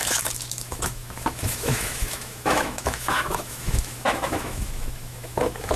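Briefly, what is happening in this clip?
Foil-wrapped Panini Absolute basketball card packs crinkling and rustling as they are pulled out of their boxes and handled, with irregular short crackles, clicks and tearing sounds. A faint steady hum sits underneath.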